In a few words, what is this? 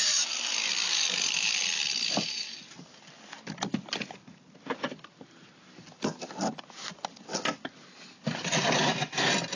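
angle grinder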